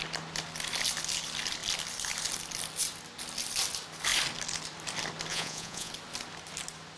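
Foil wrapper of a Bowman Jumbo baseball card pack being torn open and crinkled by hand: an irregular run of sharp crackles and rips that stops about six and a half seconds in.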